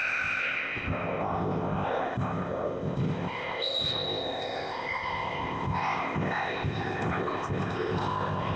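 A gym scoreboard horn sounds for just over a second, then a basketball bounces on the hardwood court among voices in the hall.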